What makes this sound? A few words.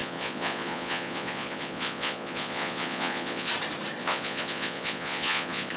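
paintbrush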